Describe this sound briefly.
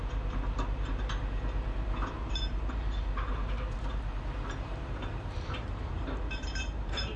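Heavy diesel truck engine running steadily, with scattered metal clanks, knocks and short squeals.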